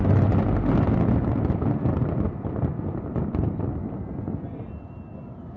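Fireworks finale crackling: a dense run of rapid pops and crackles from many shells at once, dying away steadily as the last bursts burn out.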